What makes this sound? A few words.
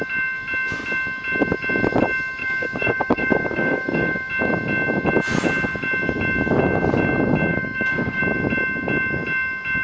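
train bell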